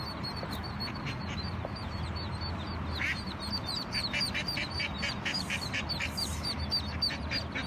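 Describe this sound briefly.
Ducklings peeping high and nonstop from inside a storm drain.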